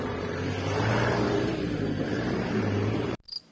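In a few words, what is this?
engine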